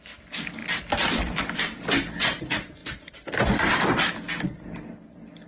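Crinkling and crackling of a chocolate's foil wrapper being unwrapped by hand, a dense run of small crackles that dies away about four and a half seconds in.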